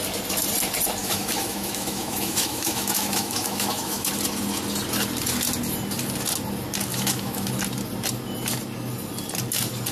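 Metal tongs clicking and scraping on crinkling aluminium foil as chicken wings are turned over one by one, with a steady low hum underneath.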